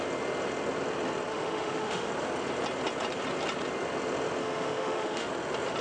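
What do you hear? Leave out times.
Compact tractor's engine running a PTO-driven three-point post hole auger boring into clay, a steady mechanical drone with frequent clicks and knocks from the driveline and digging.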